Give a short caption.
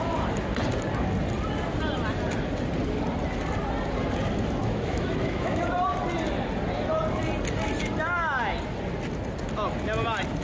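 Fast, scratchy plastic clicking of a 3x3 speedcube being turned during a timed solve, over steady chatter in a busy hall.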